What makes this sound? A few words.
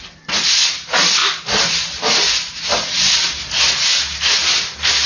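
broom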